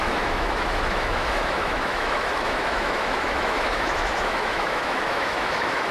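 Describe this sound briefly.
Flowing river water rushing steadily, from a tributary meeting the Ishikari River.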